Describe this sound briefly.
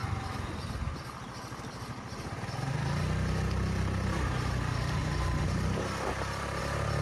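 Chinese 150cc scooter's engine running under way while being ridden, its note swelling and easing several times as the throttle is opened and backed off.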